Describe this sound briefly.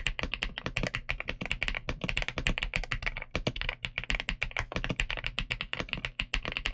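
Kzzi K75 Lite mechanical keyboard with Rain linear switches and MDA-profile PBT keycaps, typed on fast and continuously.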